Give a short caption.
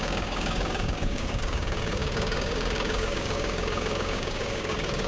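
Tractor diesel engine running steadily close by.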